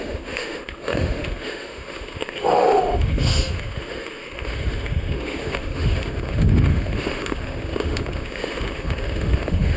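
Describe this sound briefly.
Mountain bike riding down a rocky dirt trail: a steady rumble of tyres over rocks and roots, broken by scattered knocks and rattles from the bike.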